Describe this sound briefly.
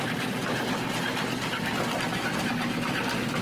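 NAO humanoid robot walking, with a steady whir from its joint motors and many irregular light clicks and taps as it steps on carpet.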